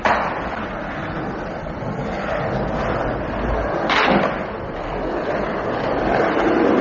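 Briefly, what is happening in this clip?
City street ambience at night: a steady wash of traffic noise.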